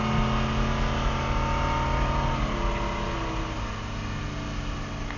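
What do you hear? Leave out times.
Yamaha F350 V8 four-stroke outboard motor running under power at speed.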